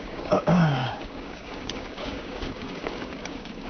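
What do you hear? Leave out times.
YT Capra mountain bike climbing a rough, rocky dirt trail: tyres rolling and crunching over rock, with frequent short knocks and rattles from the bike.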